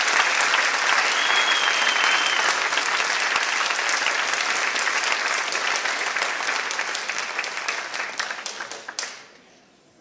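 Theatre audience applauding, with a long high whistle from the crowd about a second in; the clapping fades away near the end.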